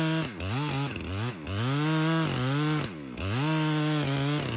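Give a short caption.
Two-stroke Stihl MS 462 chainsaw cutting into the trunk of a Douglas fir at full throttle, its pitch sagging and recovering as the chain bites.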